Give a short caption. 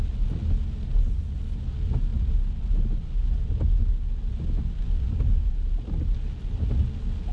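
Rain pattering on a moving car, over a steady low rumble of tyres on wet road.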